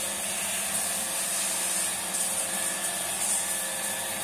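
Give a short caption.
Commercial dough mixer running, its motor giving a steady hum with several steady whining tones as the hook turns a large batch of bread dough in the steel bowl.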